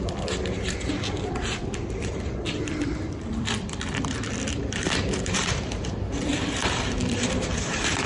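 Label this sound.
handling noise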